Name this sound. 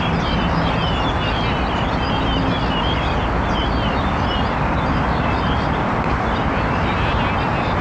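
outdoor ambience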